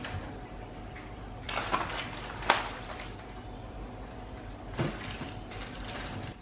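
Groceries being put away into an open refrigerator: plastic-wrapped packs rustling and knocking against the fridge shelves, with a few sharp clicks, over a low steady hum that drops away about six and a half seconds in.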